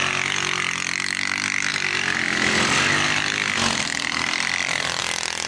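Small quad bike (ATV) engines running and revving, their pitch rising and falling as the throttles open and close, with more than one engine overlapping.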